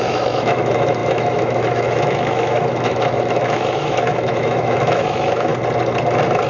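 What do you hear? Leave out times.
Harbor Freight Central Machinery 8-inch 5-speed bench drill press running with a steady hum while a 3/8-inch bit drills holes in small hardwood blocks.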